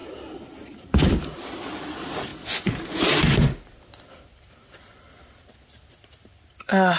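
Close handling noise: a thump with rustling about a second in, then a louder thump and scrape about three and a half seconds in, followed by a few seconds of quiet.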